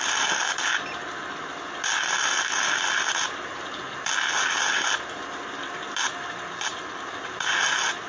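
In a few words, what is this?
welding arc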